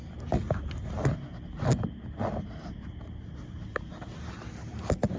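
Handling noise from a handheld phone camera being moved about and set down: scattered soft knocks and rubs, then a quick cluster of sharp knocks near the end.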